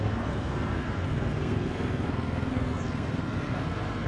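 Twin-turboprop aircraft in flight, its engines and propellers a steady, loud drone with a low hum.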